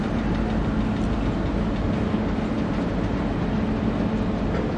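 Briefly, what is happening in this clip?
CFR electric locomotive, built in 1987, rolling slowly past at close range: a steady running rumble with an even hum.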